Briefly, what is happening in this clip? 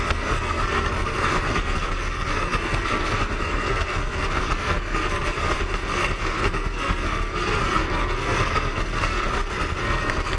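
Triumph Speed Triple's inline three-cylinder engine running steadily at cruising speed, mixed with the rush of wind on the bike-mounted microphone.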